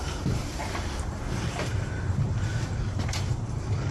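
Footsteps and a few short knocks on old wooden floorboards, the sharpest knock about half a second in, over a low rumble of movement.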